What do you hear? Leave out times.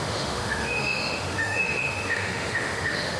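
Steady rushing of a waterfall.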